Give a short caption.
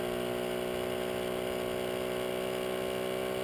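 Small motorcycle engine under way.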